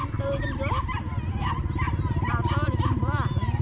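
Caged market animals giving a steady run of short, high, rising-and-falling cries, over a motorcycle engine idling close by.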